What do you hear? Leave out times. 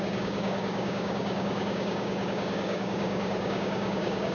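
A steady engine-like hum that runs on without change, with a crowd of people chattering underneath.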